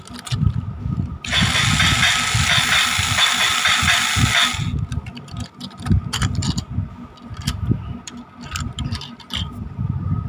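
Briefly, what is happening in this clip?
Gears of a model locomotive whirring and rattling as its wheels turn.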